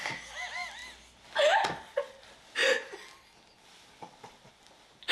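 Two women laughing: high-pitched wavering giggles, then a few breathy bursts of laughter that die down over the last couple of seconds.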